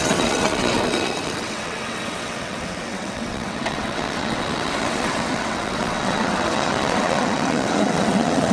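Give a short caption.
Street trams, among them vintage Peter Witt streetcars, running over street track: a steady rumble of wheels on rails, broken several times by short high wheel squeals.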